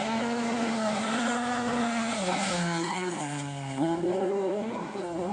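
Rally car engines running at high revs on a gravel stage. The pitch drops about two and a half seconds in and climbs again after about four seconds.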